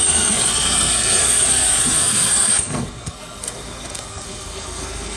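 Meat patty forming machine running with a steady mechanical whine and hiss. The louder part cuts off suddenly about three seconds in, leaving a quieter running noise with a few light clicks.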